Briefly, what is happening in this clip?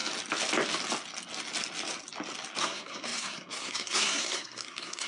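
Packaging rustling as the pistol and its accessories are packed back into their box.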